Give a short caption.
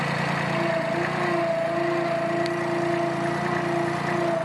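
Kubota B6200 compact tractor's three-cylinder diesel engine running steadily as the tractor drives, dragging a rear blade over dirt.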